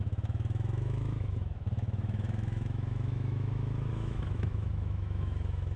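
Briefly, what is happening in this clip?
Small motorcycle engine running while being ridden, heard from the bike itself; the engine note rises and falls as the rider changes speed.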